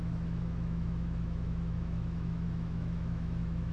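Steady electric machine hum with an even low drone, unchanging throughout, such as a running shop fan or air-conditioning unit makes.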